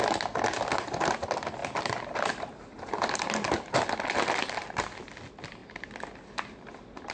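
Brown paper bag being crumpled and folded by hand, a dense crinkling and crackling that thins to a few scattered crackles about four and a half seconds in.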